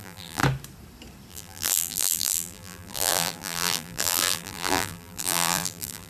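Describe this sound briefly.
A cardboard parcel sealed with clear packing tape being torn open by hand: irregular ripping of cardboard and tape and crinkling of plastic wrapping, in short bursts.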